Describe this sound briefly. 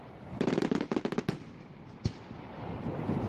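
Aerial fireworks display.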